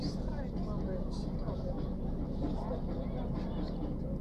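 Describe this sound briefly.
Steady low hum of a vehicle's engine heard from inside the vehicle, with indistinct voices murmuring over it.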